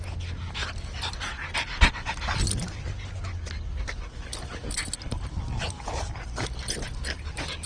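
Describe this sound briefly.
Two French bulldogs play-wrestling close to the microphone: breathing, panting and scuffling.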